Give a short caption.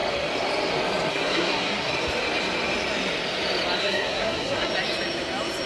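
A radio-controlled scale model tractor runs steadily while pulling a loaded tipper trailer through soil, with people talking in the background.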